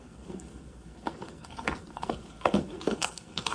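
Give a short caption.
Old English Sheepdog puppy chewing and crunching a handmade whole-quail treat: a run of irregular crunches and bites, with a couple of short lulls before the crunching picks up again.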